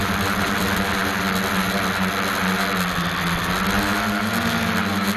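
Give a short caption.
SK450 quadcopter's electric motors and propellers whirring steadily in flight, heard close up from the craft itself, the pitch wavering with throttle.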